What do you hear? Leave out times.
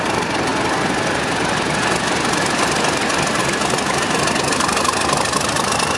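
Heritage diesel locomotive engine running steadily under load, with a high whine that climbs slowly and evenly in pitch over the last two-thirds.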